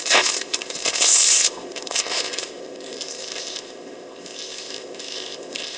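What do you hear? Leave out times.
Strip of 220-grit aluminium oxide sandpaper rubbing and scraping on a small metal part of an old boring head, with the paper crinkling and small clicks as it is handled.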